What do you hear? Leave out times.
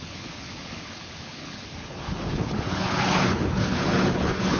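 A John Deere tractor with a silage trailer running past, fairly quiet.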